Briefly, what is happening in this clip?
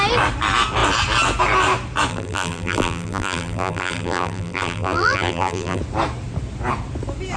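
Flock of flamingos honking, goose-like calls repeated over and over and overlapping, in clusters.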